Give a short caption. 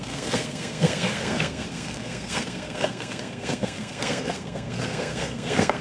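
Cardboard product box being handled and opened.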